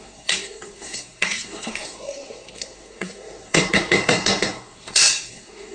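A utensil clinking and knocking against a cooking pot: a few scattered knocks, then a quick run of about seven in a second, about three and a half seconds in, and one louder knock just after.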